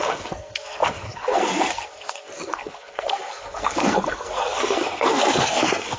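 River water splashing and sloshing in the shallows in irregular bursts, louder in the second half.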